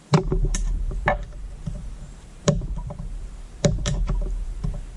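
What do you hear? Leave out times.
A steel pick prying at the fifth-gear detent's snap ring in the aluminium case of a ZF 5-speed transmission: about a dozen sharp metal clicks and knocks at irregular intervals as the tool catches and slips, over a low rumble of hands working on the case.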